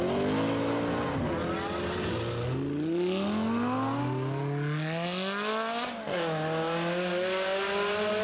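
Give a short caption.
McLaren supercar's twin-turbo V8 revving hard.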